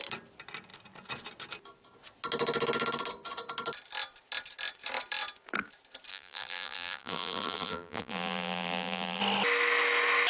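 A metal chisel chipping at a rough metal casting: scattered sharp taps, with a fast run of strikes about two and a half seconds in. About eight seconds in, a belt grinder starts running steadily, grinding the casting.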